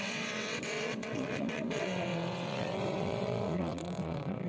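Off-road race vehicle's engine running under throttle, its pitch sagging and then rising again near the end, with a few sharp clicks about a second in.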